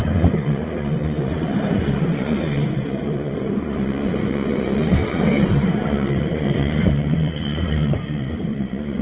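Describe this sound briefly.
Steam locomotive SJ 1916 and its carriages rolling directly over the listener at track level: a loud, steady rumble of wheels and running gear that swells as the train arrives.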